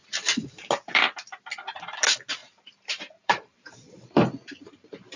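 Scattered small clicks and mouth noises of chewing chocolate, with light handling of a hardback art journal on a desk, and one sharp knock about four seconds in.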